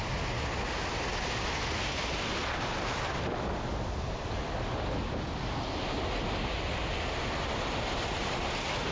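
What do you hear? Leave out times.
Wind rumbling on the microphone over the wash of surf on the shore.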